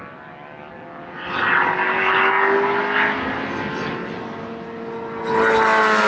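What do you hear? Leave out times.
Race car engines running hard on a road course.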